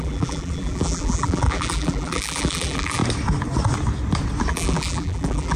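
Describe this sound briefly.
Footsteps of someone walking on a paved path, heard as irregular light taps and clicks over a low rumble.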